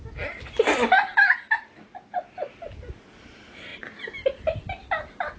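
Teenage girls laughing: a sudden loud outburst about half a second in, then a run of short laughs that fall in pitch.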